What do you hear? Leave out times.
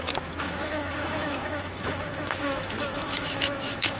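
A kitchen knife cuts raw frog meat on a wooden chopping block, making irregular sharp knocks as the blade hits the wood. Insects buzz steadily underneath.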